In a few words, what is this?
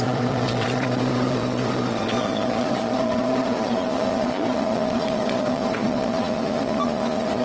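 machine hum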